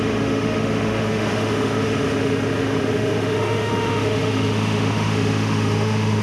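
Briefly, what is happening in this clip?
Compact tracked skid steer loader's engine running steadily.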